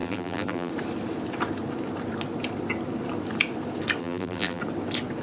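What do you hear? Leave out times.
Close-up chewing of vinegared octopus (sudako): irregular clicks and crunches from the mouth, over a steady low hum.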